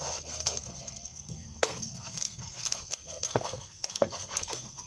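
Large kitchen knife cutting down through crispy air-fried pork belly skin on a plastic cutting board, the crackling crunching and snapping in a run of irregular sharp cracks.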